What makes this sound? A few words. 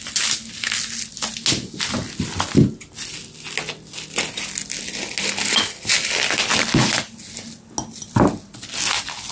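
bubble wrap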